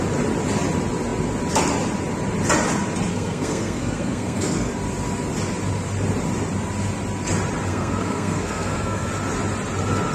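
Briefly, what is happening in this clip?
Factory machinery for making fryums (slanty chips) running steadily, a continuous mechanical hum and hiss with scattered knocks and clanks.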